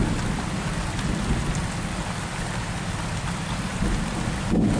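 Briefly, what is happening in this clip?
Steady rain with thunder.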